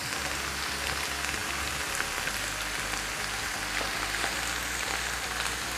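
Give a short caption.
Minced meat frying in a pan, a steady sizzle with small scattered crackles, as chopped vegetables are tipped in on top of it.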